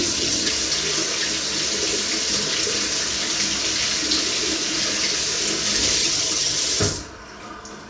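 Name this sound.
water tap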